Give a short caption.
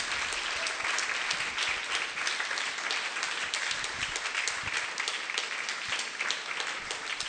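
Audience applauding.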